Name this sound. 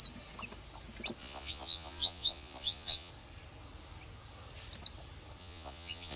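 chicks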